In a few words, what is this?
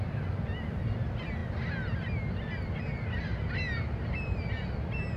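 birds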